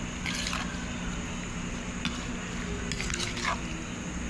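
Raw seasoned shrimp being mixed and handled in a bowl: soft wet handling noise with a sharp click about two seconds in and a few more clicks a second later, over a steady low hum.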